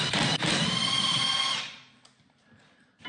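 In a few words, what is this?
power tool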